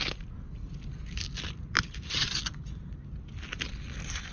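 Fillet knife slicing a large California sheepshead's fillet away from its rib cage: irregular crunching, tearing and scraping strokes, with a sharp click about two seconds in.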